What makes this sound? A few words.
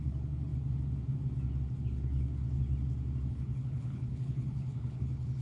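machinery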